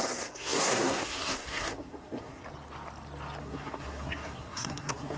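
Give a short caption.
Several people slurping noodles and chewing noisily while eating spicy cold noodles with raw fish (hoe-guksu), in loud irregular bursts of slurping with smacking and chewing between them.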